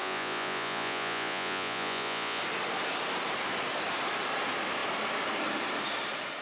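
Paris Métro train pulling out of an underground station: a loud, steady rush and rumble of the train running into the tunnel, which dies away near the end.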